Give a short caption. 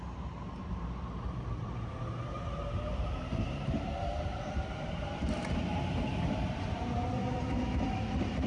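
Sydney Trains Waratah double-deck electric train passing close by. Its motor whine slides down in pitch.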